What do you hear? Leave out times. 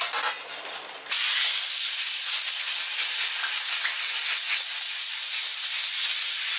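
Compressed-air blow gun blowing dust out of a chainsaw's air filter.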